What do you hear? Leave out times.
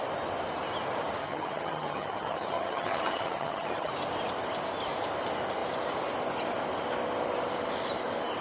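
Steady, high-pitched drone of insects, with a few faint short bird chirps scattered through.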